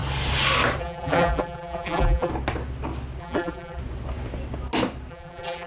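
Scissors snipping and scraping at the tape on a cardboard toy box, with a few sharp clicks and knocks as the box is handled on a table. The loudest knocks come about a second in and again about four and a half seconds in.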